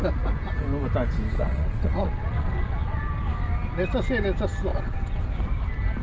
Yangpu Park - Play cards
A group of middle-aged man playing cards, Binaural recording, Zoom H6+ Soundman OKM II